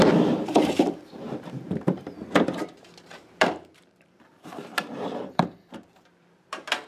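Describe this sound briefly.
Cardboard trading-card hobby box being opened and handled: rustling and scraping as the box slides out of its sleeve, with knocks against the tabletop, in irregular bursts with short pauses.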